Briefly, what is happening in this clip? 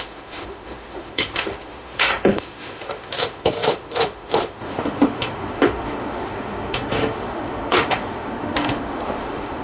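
Irregular small clicks, taps and clatter of hands working a screwdriver, copper wires and plastic junction-box parts on a wooden bench.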